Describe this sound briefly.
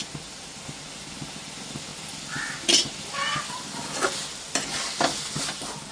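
A metal spoon stirring onion and tomato in a metal kadai, with many sharp clinks and scrapes of the spoon against the pan over a faint sizzle of frying.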